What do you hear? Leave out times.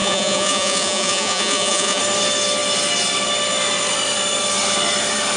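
Table saw ripping a mahogany board.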